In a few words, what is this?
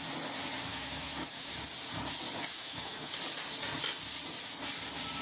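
spray gun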